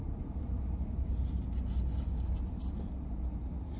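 Steady low hum of a car with its engine running, heard from inside the cabin, with faint rustling of fast-food packaging and chewing through the middle.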